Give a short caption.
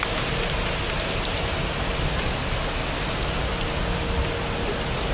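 Steady outdoor background noise with a few faint clicks.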